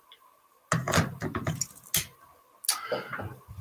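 Clicks and knocks of a Canon camera body being handled and mounted onto the rear of a Novoflex macro bellows, with a sharp click about two seconds in.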